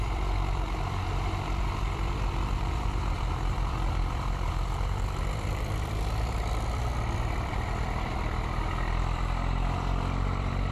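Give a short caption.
Swaraj farm tractors' diesel engines running steadily and low in wet sand.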